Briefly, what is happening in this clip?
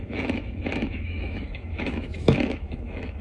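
Close chewing of dry starch chunks.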